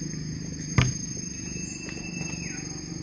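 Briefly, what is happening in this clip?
Steady high-pitched insect drone over a low hum.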